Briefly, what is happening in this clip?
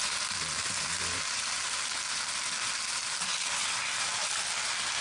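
Chopped onions, bell peppers, bacon and pork belly sizzling steadily in hot rendered fat in a pot as chopped cabbage is piled in on top.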